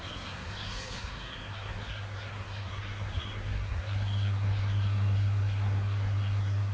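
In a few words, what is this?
bird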